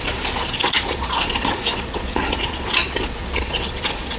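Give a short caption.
Close-miked chewing of a large burrito.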